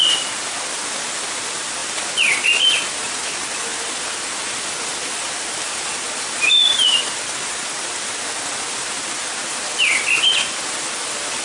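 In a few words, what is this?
thrush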